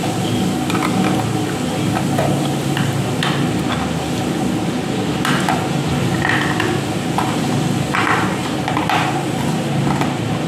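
Slate pencil being bitten and chewed, a series of sharp, irregular crunches, the loudest between about five and nine seconds in, over a steady low background noise.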